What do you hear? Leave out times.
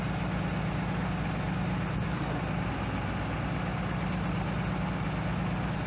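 The 6.7-litre inline-six turbo diesel of a 2010 Dodge Ram 5500 bucket truck idling steadily.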